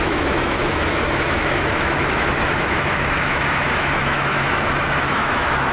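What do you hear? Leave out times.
Twin-engine jet airliner's engines at takeoff thrust during its takeoff roll: a loud, steady rush of jet noise with a high fan whine.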